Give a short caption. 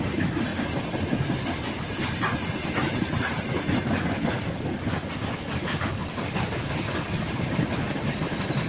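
Wagons of a long broad-gauge freight train rolling past close by: a continuous loud rumble with the clatter of wheels over the rail joints.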